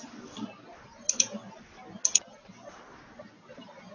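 Two quick double-clicks of a computer mouse, a second apart, over faint room noise.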